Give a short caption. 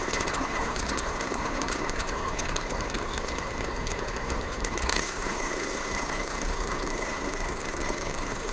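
Shimano Nexus 7 (SG-7C18) internal gear hub freewheeling as the rear wheel coasts down: a steady whir with the fast ticking of a ratchet, growing fainter as the wheel slows.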